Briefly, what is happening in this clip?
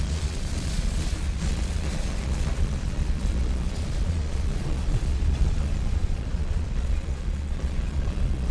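Freight train of covered hopper cars rolling past close by, a steady low rumble of wheels on rails.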